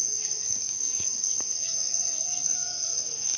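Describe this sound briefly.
A steady, high-pitched chorus of insects like crickets, shrilling without a break.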